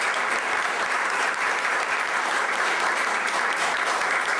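Audience applauding steadily: many hands clapping together in a room.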